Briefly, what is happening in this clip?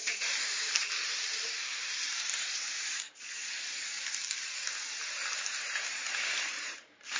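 Aerosol can of white spray paint hissing while a third coat of paint is sprayed on, in four long bursts with short breaks between them.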